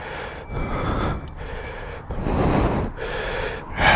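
A cyclist breathing hard right into the helmet microphone while pedalling, about one breath a second, over a low rumble of wind and road noise.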